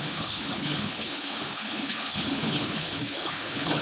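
Freshly roasted coffee beans being churned around a drum roaster's cooling tray by its rotating stirring arms: a steady rustling hiss of beans and running machinery.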